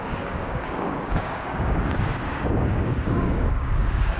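Hockey skate blades scraping and carving across the ice, with wind rushing over the helmet camera's microphone as the skater moves. There is a short knock about one and a half seconds in.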